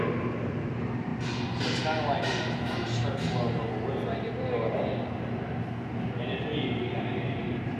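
Short puffs of breath blown into a glassblowing blowpipe to inflate the hot glass gather, clustered a second and a half to three and a half seconds in, over the steady drone of the studio's furnaces and fans.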